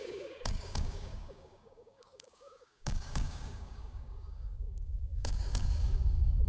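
Percussion hits with a deep boom, in three pairs: the hits of each pair about a third of a second apart, the pairs about two and a half seconds apart. A low rumble swells toward the end, and a wavering tone fades out in the first two seconds.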